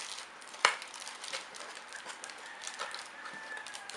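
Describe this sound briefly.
Crinkling and rustling of plastic packaging being unwrapped by hand.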